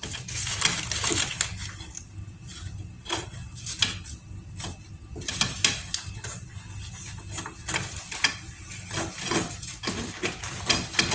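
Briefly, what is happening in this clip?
Kitchen scissors cutting away excess wax paper from around a pastry-lined pan: irregular runs of sharp snips and clicks with the paper rustling.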